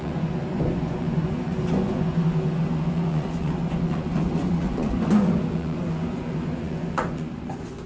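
Nechushtan-Schindler hydraulic elevator running: a steady low hum with a constant droning tone. A sharp knock comes about seven seconds in, as the car arrives and the doors open.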